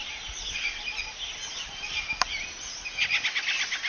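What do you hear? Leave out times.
Wild birds calling: a short, high note repeated steadily.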